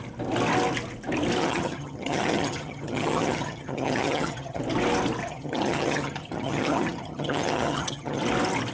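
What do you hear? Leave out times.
Hotpoint HTW240ASKWS top-load washer in its rinse agitation.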